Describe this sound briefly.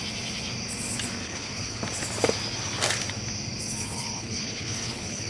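Crickets and other night insects chirping steadily in high trills.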